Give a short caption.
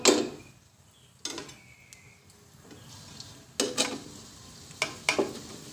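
Krupuk puli, a rice-and-tapioca cracker, frying in hot oil in a wok.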